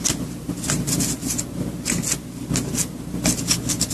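Glossy hockey trading cards being handled and slid across one another: a string of faint, light clicks and rustles.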